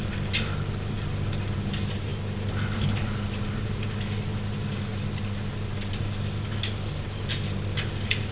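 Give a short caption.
Elan 450 sailboat's inboard diesel engine running steadily during a docking manoeuvre.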